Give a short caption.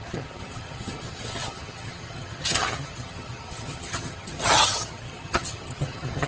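Hands rubbing and smoothing blue painter's tape along the edge of a drawer box: two short swishes.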